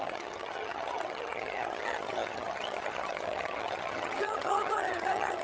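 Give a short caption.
Football stadium crowd cheering and applauding a goal.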